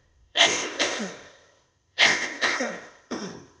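A man coughing hard in two fits, about half a second and about two seconds in, each made of several coughs, with a shorter cough near the end: he is clearing something that went down the wrong way.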